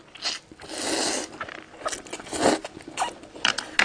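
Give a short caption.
Close-up eating sounds.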